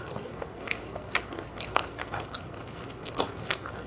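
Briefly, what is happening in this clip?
Close-miked eating by hand: a person chewing mouthfuls of rice and spinach, with irregular small wet clicks and smacks, while fingers mix rice on a plate.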